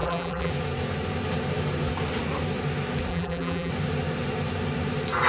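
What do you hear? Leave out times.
A steady low kitchen hum.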